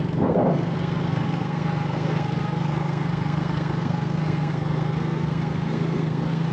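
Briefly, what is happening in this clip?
Small motorcycle engine running steadily at an even pitch while the bike rides along a bumpy dirt road, heard from the seat.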